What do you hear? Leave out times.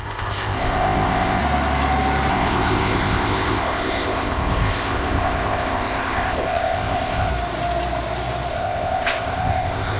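Diesel engine of a heavy truck loaded with steel rebar working hard on a steep dirt climb.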